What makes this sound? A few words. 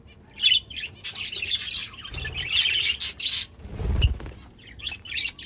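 budgerigar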